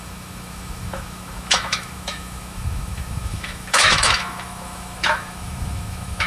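Metal clanks and knocks from the painted metal brackets of a solar tracker frame being moved and swung on their bolts, a few light clicks and one louder clank about three and a half seconds in that rings briefly.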